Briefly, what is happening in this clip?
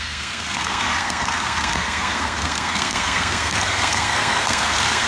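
Kato N-gauge model of a JR Kyushu 787 series train running on layout track: a steady hiss of wheels and motor with faint clicks from the rails.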